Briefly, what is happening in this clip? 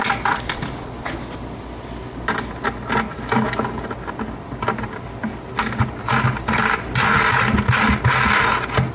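Small clicks, taps and scraping of a metal bolt, washer and nut being fitted by hand through a hole in the rim of a plastic bucket, in a few short spells of handling.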